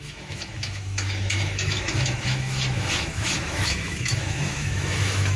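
Ratchet wrench clicking in short, uneven runs as a brake caliper bolt is backed out, over a low steady hum.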